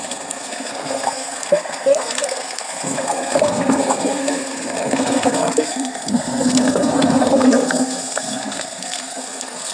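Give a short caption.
Scuba diver breathing through a regulator underwater.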